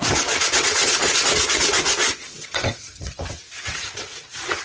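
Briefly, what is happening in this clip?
Sandpaper rubbed by hand against an old metal oil can to take off rust and grime.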